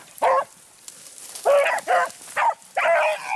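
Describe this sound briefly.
A pack of rabbit beagles baying in overlapping, nearly continuous calls as they work a rabbit's scent through brush.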